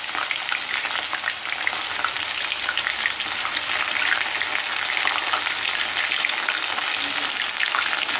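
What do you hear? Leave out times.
Thin ivy gourd slices deep-frying in hot oil in a cast-iron kadai, a dense crackling sizzle from a freshly added batch, while a wire spider strainer stirs through the oil.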